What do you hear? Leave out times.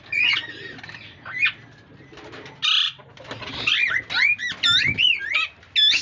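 A flock of aviary parakeets, plum-headed parakeets among them, giving many short, high, sweeping calls that overlap one another.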